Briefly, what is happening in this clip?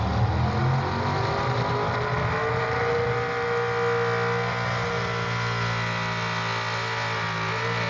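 Pro Stock 4x4 pulling truck's engine at full throttle under load through a pull.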